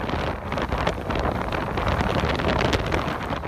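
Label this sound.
wind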